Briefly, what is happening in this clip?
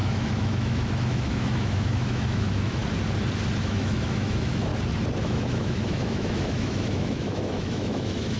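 Diesel freight train passing close by.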